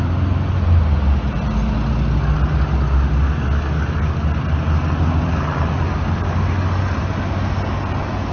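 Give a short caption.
Road traffic: motor vehicle engines running and passing, a steady low rumble whose engine note rises and falls.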